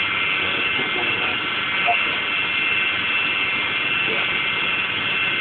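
Cement mixer running steadily, with a brief louder sound about two seconds in.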